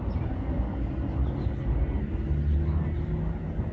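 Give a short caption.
Steady low outdoor rumble, with faint short high chirps of small birds now and then.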